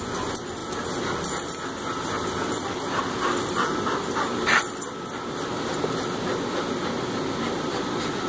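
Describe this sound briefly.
A dog panting close by while it plays with a plastic frisbee, with scattered sharp clicks and taps.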